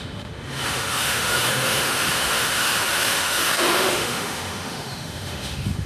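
Electric power drill boring into the lock channel on the greenhouse's steel pipe frame to make holes for fastening it. It runs with a steady whirr for about three seconds, then a sharp click about three and a half seconds in, after which it goes quieter and its pitch falls away.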